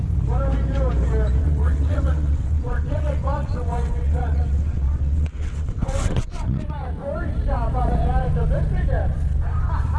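People talking, over a steady low rumble.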